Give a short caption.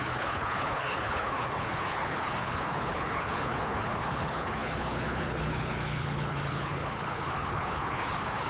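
Jet airliner engines making a steady, loud rushing noise that swells and eases slowly several times.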